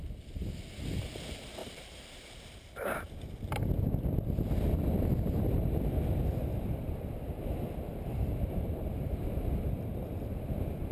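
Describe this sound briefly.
Wind rushing over a helmet-mounted camera's microphone as a paraglider is towed aloft: softer while the pilot is still on the ground.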